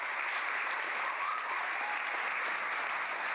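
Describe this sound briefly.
Audience applauding steadily and loudly, a dense unbroken clapping.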